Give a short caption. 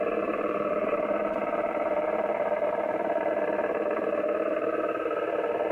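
Steady buzzing, non-speech signal from an Icom IC-7400 receiver tuned to 7.055 MHz lower sideband, heard through the radio's speaker with the narrow, muffled sound of a sideband filter.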